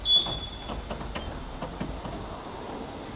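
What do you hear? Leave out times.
Wooden passenger carriage of a slow steam train rolling close past.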